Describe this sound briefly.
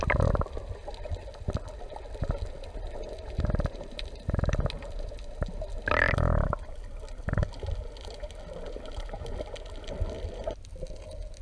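Underwater sound heard through a submerged camera: water moving and gurgling around it, with a faint crackle throughout.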